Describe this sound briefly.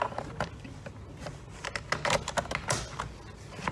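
Handling noise from a gas nail gun, its battery and parts on a workbench: a quick run of hard clicks and taps.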